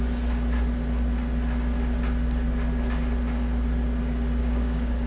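A steady low hum with a constant tone in it, and faint light ticks about twice a second.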